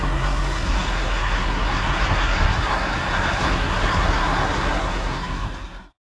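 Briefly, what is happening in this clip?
Motor vehicle running, a steady low engine and road rumble.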